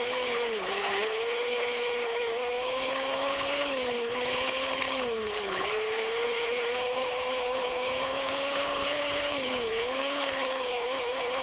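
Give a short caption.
Small engine of a radio-controlled off-road buggy, heard close up from on board, running at high revs.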